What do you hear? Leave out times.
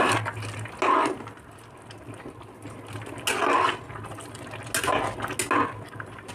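A ladle scraping and knocking against the side of an aluminium pressure cooker as rice and vegetables in water are stirred.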